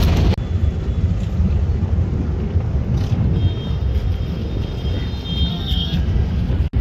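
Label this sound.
boat engine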